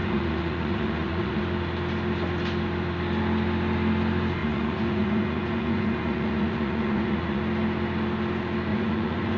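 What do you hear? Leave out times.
Scania N113DRB double-decker bus under way, heard from the upper deck: its rear-mounted six-cylinder diesel and drivetrain running steadily with road noise.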